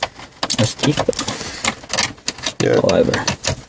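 Irregular run of small clicks and ticks from a Torx T20 screwdriver working out the screws that hold the stereo in a car dashboard's plastic trim.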